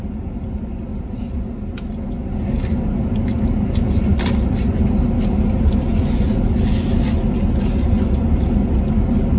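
Steady low rumble inside a truck cab, getting a little louder about two and a half seconds in, with faint chewing and mouth sounds over it.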